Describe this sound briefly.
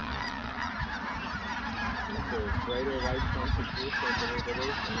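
A huge flock of geese, mostly snow geese, all calling at once in a dense, unbroken chorus of overlapping honks and yelps.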